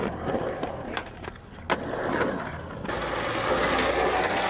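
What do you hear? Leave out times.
Skateboards rolling on concrete, with sharp clacks of boards hitting and landing tricks several times. The sound changes abruptly where short clips are cut one after another.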